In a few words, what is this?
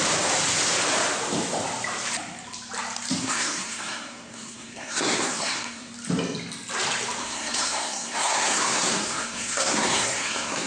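splash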